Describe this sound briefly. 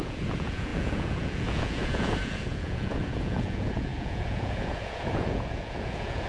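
Passenger train running at speed, heard from an open carriage window: wind buffeting the microphone over a steady rumble of wheels on the track.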